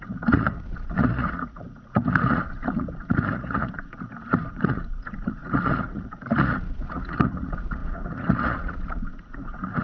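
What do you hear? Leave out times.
Sea water lapping against a kayak's hull in a continuous string of irregular slaps and splashes.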